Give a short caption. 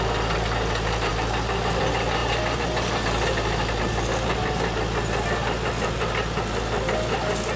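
A model Volvo EC480DL excavator's engine running steadily at idle, a continuous diesel-like sound with a fast, even beat.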